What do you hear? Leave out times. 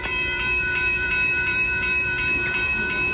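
Railroad crossing bell ringing with rapid repeated strikes over a low rumble from the receding train, still sounding while the gate arms rise after the train has passed.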